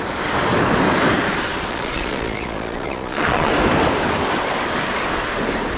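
Small surf breaking and washing up the beach, in two surges: one about half a second in and another that sets in suddenly about three and a half seconds in. Wind buffets the microphone.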